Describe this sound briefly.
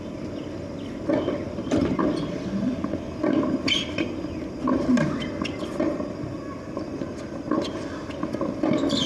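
A tennis rally on a hard court.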